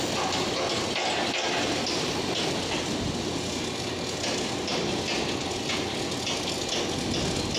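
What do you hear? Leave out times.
JR West 117 series four-car electric train pulling out and moving away: traction motor and wheel rumble that fades steadily.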